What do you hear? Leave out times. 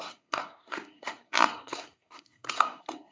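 Steel spoon beating a thick rava (semolina) and curd batter in a stainless steel bowl.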